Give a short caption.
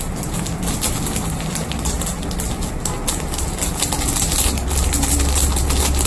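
Small foil seasoning sachet from an instant noodle pack crinkling in the fingers as it is worked and torn open.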